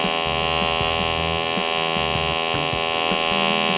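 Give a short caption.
AC TIG welding arc on aluminium, struck from a Teamwelder TIG 180 AC/DC inverter welder, burning without a break with a steady electric buzz.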